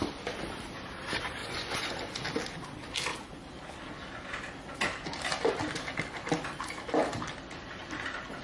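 Dogs eating dry food from their bowls, one of them a slow-feeder bowl: small irregular clicks and rattles of kibble against the bowls.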